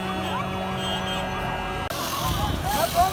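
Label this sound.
car horn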